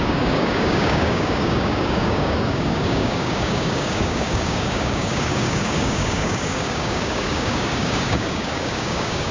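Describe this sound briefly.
Loud, continuous rush of high-water whitewater rapids, heard close up from the kayak as it runs the drops.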